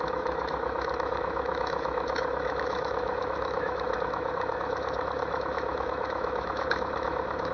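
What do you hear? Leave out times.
Light aircraft's piston engine idling with the propeller turning, heard close up from the engine cowling.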